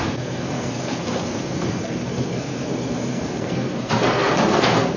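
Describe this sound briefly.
Steady mechanical hum.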